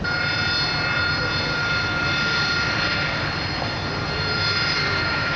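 Aircraft turbine engine running with a steady high-pitched whine over a rushing roar; it cuts in just after the start and holds steady.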